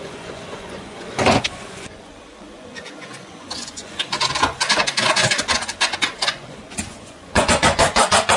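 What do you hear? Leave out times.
Screwdriver turning cam-lock furniture fittings and bolts. There are scattered light clicks and a knock.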